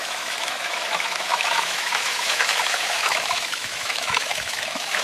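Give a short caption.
Water tipped in at the head of a carpet-lined gold sluice box, gushing down the sluice and washing the gravel through.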